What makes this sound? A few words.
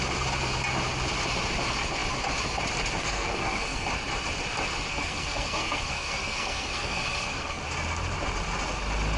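steam tractor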